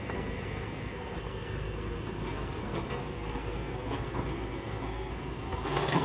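Heavy tracked excavators' diesel engines running steadily, with scattered clanks and knocks of buckets and rock. A louder clatter comes about six seconds in, and a sharp knock near the end.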